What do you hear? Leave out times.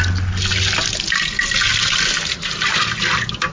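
Water pouring steadily into a vessel, with a faint tone that slowly rises in pitch as it fills.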